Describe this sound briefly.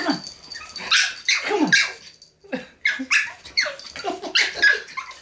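Pug puppy whining and yipping in a rapid string of short, high cries, many sliding down in pitch: the anxious sound of a puppy afraid to jump down.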